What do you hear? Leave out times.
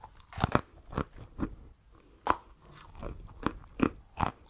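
Close-miked chewing of large chunks of soft, "sugary" white chalk.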